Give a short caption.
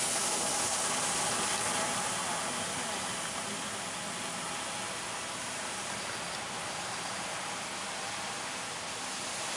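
Fiorentini EcoSmart ride-on floor scrubber running, with a steady high hiss from its suction and brush motors.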